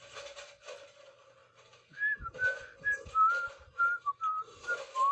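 A man whistling a short tune through his lips: about eight quick notes stepping up and down, starting about two seconds in.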